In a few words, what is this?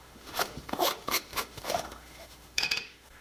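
cloth rubbing leather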